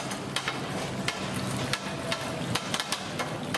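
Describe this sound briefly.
Metal ladle clanking and scraping against a steel wok while fried rice is stir-fried.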